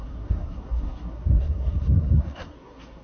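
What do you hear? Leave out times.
Pencil sketching on paper: short, irregular strokes and rubs of the lead with brief pauses between them.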